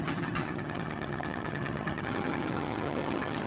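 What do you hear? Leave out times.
Two-wheel walking tractor's single-cylinder diesel engine running with a steady knocking chug.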